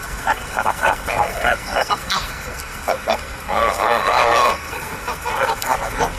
1348 Ottignies-Louvain-la-Neuve - Angry geese
During the time I pick up beer capsules for my neighboor, who is collecting this kind of objects, a huge herd of geese is coming to see me. The birds are very angry : fshhhhhh they said !
Ottignies-Louvain-la-Neuve, Belgium, 15 July 2017, ~08:00